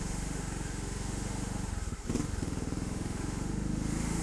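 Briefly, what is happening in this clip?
Trials motorcycle engine revving up and down as it is ridden, over a haze of noise like wind on a helmet microphone.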